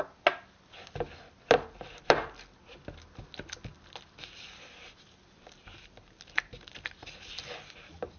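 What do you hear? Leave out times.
Silicone spatula stirring an egg yolk into creamed butter in a mixing bowl: irregular soft knocks as it taps and presses against the bowl.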